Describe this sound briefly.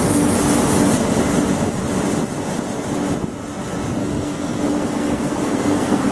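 Combine harvester machinery running steadily at close range, a loud drone with a steady hum.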